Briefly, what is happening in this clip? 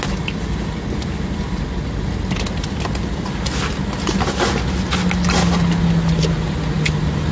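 Steady low rumble of a car idling, heard from inside the cabin, with scattered light clicks of a plastic fork against a foam takeout container.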